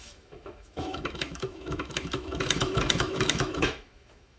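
Mauzer International chainstitch embroidery machine stitching: a rapid clatter of needle strokes over a steady motor hum. It starts about a second in and stops shortly before the end.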